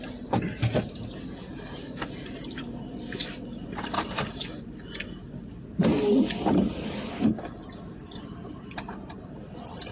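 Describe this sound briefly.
Eating and drinking sounds in a car: scattered short clicks, crunches and food-handling noises over a low, steady background.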